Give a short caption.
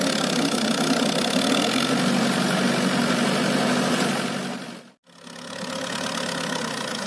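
A Mahindra 575 DI tractor's four-cylinder diesel engine running steadily while it pulls a rotavator through flooded paddy mud.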